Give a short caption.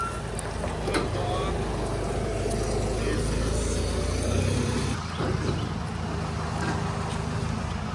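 A nearby vehicle's engine running with a steady low rumble.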